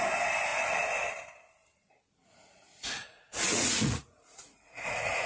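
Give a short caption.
A man breathing deeply and audibly.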